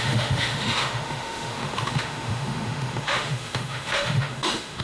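A scattered run of irregular sharp clicks and knocks, about a dozen, over a low steady rumble.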